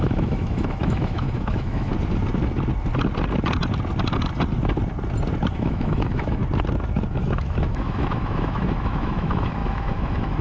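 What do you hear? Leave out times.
Tramper TWS electric all-terrain mobility scooter on the move, its tyres crunching over rough ground and gravel, with wind buffeting the microphone.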